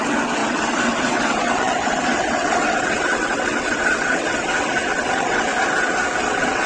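KL180 flat-die animal feed pellet mill with four rollers running steadily while pressing oat husk and oat powder into pellets: a loud, even machine noise with a constant whine.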